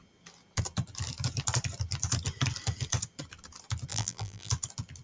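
Typing on a computer keyboard: a fast, irregular run of key clicks that starts about half a second in.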